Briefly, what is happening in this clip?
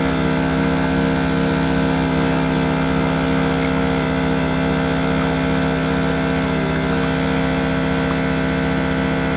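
A motor running with a steady, unchanging hum at one constant pitch.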